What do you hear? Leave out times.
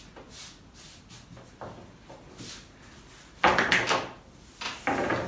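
Long thin wooden rolling pin rolling and rubbing over a glass tabletop while thin yufka dough is wound onto it and spread by hand.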